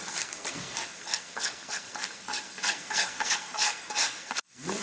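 Rhythmic rasping strokes, about three a second, that cut off suddenly near the end.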